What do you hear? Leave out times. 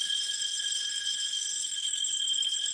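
Pre-1920 Zenith mechanical alarm watch going off.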